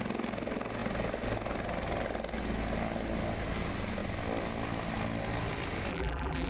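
Ambulance helicopter lifting off and climbing away: its main rotor and turbine engines run loud and steady.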